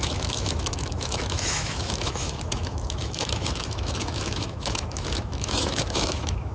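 Zip-top plastic bag of shredded cabbage crinkling and rustling as it is handled: a run of short, irregular crackles that dies away near the end.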